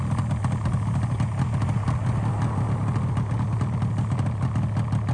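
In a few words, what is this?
motorcycle engine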